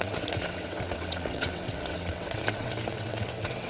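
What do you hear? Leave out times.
Pastry money bags deep-frying in a pot of hot oil: steady bubbling and crackling.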